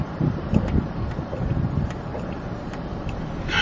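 A person drinking water through a straw from a large tumbler, with a few light clicks as the cup is handled. Behind it is a low, uneven outdoor rumble coming in through an open car window.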